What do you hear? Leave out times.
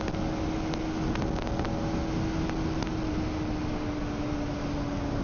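Bajaj Pulsar NS200's single-cylinder engine running at a steady cruise, its pitch falling slowly as the rider eases off. Wind rushes over the helmet microphone.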